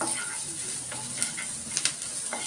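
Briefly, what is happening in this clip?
Onion-tomato masala with spice powders frying in a non-stick pan, sizzling steadily while a steel spatula stirs it, with scattered clicks and scrapes of the spatula on the pan.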